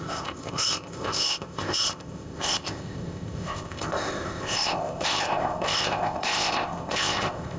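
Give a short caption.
Hand ratchet clicking in quick runs as the brake caliper bolts are run in, with a few separate metallic clinks of parts and tools before the runs.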